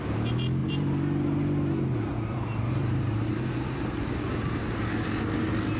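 Road traffic: car engines running in a slow queue of cars, a steady low engine drone over general traffic noise.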